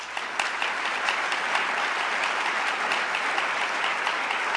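Audience applauding: many hands clapping together in a dense, steady wash. It swells up quickly at the start and then holds even.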